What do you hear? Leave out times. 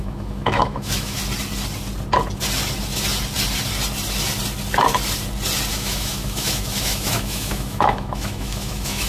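A thin plastic bag crinkles as okra pods are pulled out of it, with about five light knocks as the pods are set into a plastic bowl.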